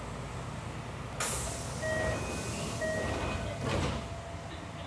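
Kintetsu 3200 series train car standing with a steady air-conditioning and equipment hum; about one and a half seconds in comes a sudden hiss of released air, then a two-note chime sounds twice, with a thud just after four seconds.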